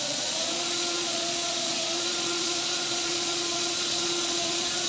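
A machine's motor running steadily: a whine over a broad hiss, its pitch edging up slightly in the first second and then holding even.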